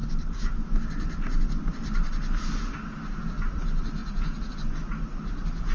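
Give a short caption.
Prismacolor Premier coloured pencil scratching across the paper in short, repeated strokes, laying dark grey shading.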